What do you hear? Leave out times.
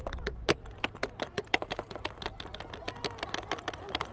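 Tap dancing: the metal taps on the shoes click in quick, uneven rhythms.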